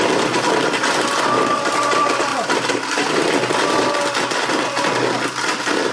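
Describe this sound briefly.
Countertop blender switched on abruptly and running at full speed, grinding rubber bouncy balls, with the hard pieces clattering fast against the jar.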